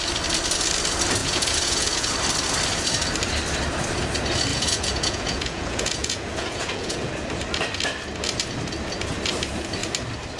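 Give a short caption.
Train running along the line, heard from its rear cab.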